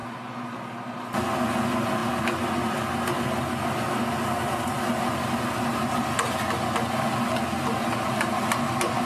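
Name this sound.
deep fryer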